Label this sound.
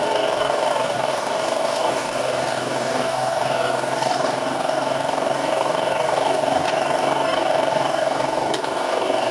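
motorcycle engine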